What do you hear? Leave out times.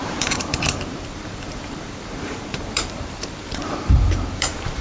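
Small metal parts clicking, scraping and ticking as crankshaft bearing caps are screwed down in an aluminium engine block with a small hand tool. Light, scattered ticks and taps.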